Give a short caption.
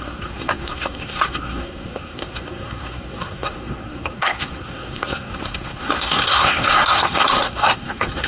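Cooked king crab being broken apart by hand over a metal basin: separate sharp cracks and clicks of shell, and of the knife against the basin.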